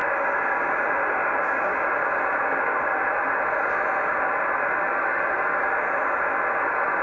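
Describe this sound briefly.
Steady hiss of radio receiver audio from a satellite pass being fed to a telemetry decoder, cut off sharply above about 3 kHz, with an even level throughout.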